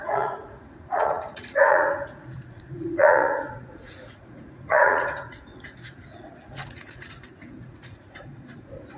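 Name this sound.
dog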